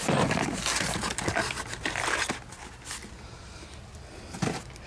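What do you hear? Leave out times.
Hands fiddling with a metal hose clamp and small parts.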